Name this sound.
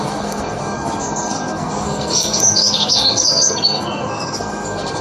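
songbird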